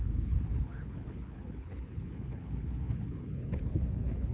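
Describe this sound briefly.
Wind buffeting the microphone.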